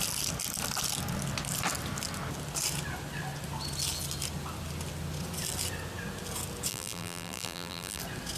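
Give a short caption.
Dry onion skins being peeled and torn off by hand, a quiet papery crackling and rustling in short irregular bursts.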